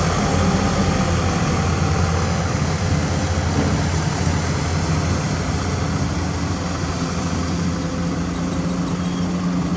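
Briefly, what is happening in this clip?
Diesel engines of a Komatsu PC200 excavator and a dump truck running, the engine note stepping up and down as they work.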